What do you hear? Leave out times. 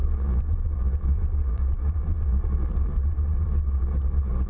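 Steady wind noise on a bicycle-mounted camera's microphone while riding, mixed with tyre hiss on a wet road. It is a low, even rushing that does not let up.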